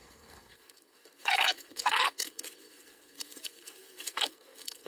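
Dry, dead spider plant leaves being pulled off by hand: two short rustles about one and a half and two seconds in, then a few faint scattered crackles.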